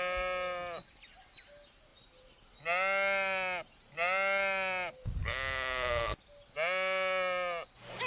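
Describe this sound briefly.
Sheep bleating.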